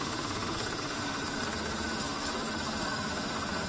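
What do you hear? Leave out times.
Scratch-built V-twin model steam engine, with 8 x 10 mm cylinders, running steadily under steam.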